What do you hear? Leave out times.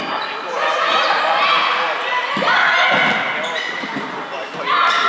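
Indoor floorball play in a large sports hall: players calling and shouting across the court, mixed with the knocks and squeaks of play on the court floor.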